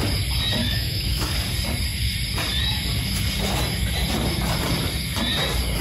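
Steady chorus of crickets and other night insects chirring in a high band, over a low rumble, with a few soft scattered rustles.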